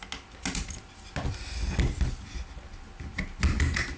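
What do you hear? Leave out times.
Metal clicks and knocks from the chassis modules of a 1950s vacuum-tube interphone control box being handled and pulled apart by hand.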